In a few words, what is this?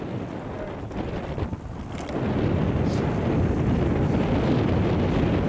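wind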